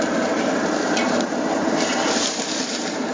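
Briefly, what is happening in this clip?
Hamburger patties sizzling steadily on a very hot cast iron grill grate, with a few short scrapes of a metal spatula on the grate as the patties are flipped.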